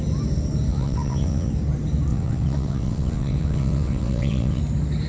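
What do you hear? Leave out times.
Outdoor ambience: a steady low hum and a thin, continuous high whine, with scattered faint bird chirps.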